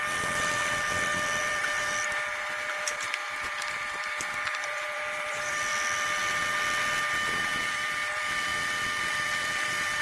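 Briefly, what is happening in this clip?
Drill press boring a 1-inch hole in a glued-up wood block with a Forstner bit: a steady motor whine over the rasping hiss of the bit cutting and throwing chips.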